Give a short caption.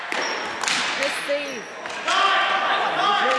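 Ball hockey play on a gym's hardwood floor: frequent sharp clacks of sticks and the plastic ball hitting the floor and walls, with players' voices calling out, all echoing in the large hall.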